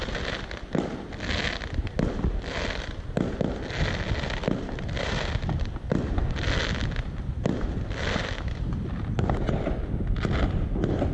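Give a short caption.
Aerial fireworks going off: a string of sharp bangs throughout.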